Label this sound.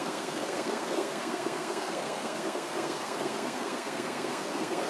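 running water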